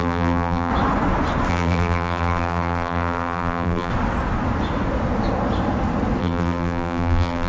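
Small birds feeding on a wooden picnic table: light ticks of beaks pecking seed on the boards and a quick run of high chirps about two seconds in. About four seconds in, a brief flutter of wings as a Eurasian collared-dove takes off. Under it all is a steady outdoor rumble.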